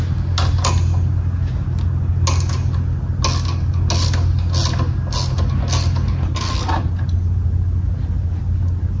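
Socket ratchet clicking in short runs as it turns a bolt on the alternator mount of a Lycoming aircraft engine, with most of the clicks between about two and a half and seven seconds in. A steady low hum runs underneath.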